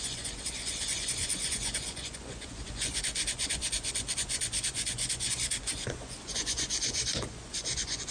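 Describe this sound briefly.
Pencil shading fast on sketchbook paper: long runs of quick back-and-forth scratching strokes, broken by a few short pauses, with several sharp taps.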